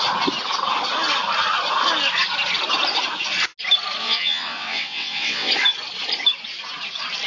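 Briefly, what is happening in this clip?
Great egret nesting colony: many overlapping squawks and chattering calls of adults and chicks.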